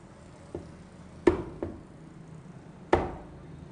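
A heavy meat cleaver chopping raw chicken on a wooden chopping block: sharp strikes at an uneven pace, two loud ones about a second and a half apart and lighter ones between.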